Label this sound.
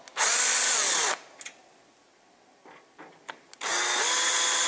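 cordless drill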